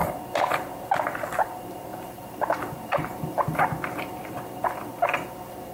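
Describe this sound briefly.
A guinea pig moving about its cage on wood pellet bedding: faint, irregular small clicks and crunches that come in a few clusters, over a faint steady hum.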